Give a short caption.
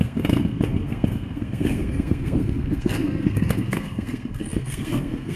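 Trials motorcycle engine running with short, uneven throttle blips, mixed with a few sharp knocks and clatter.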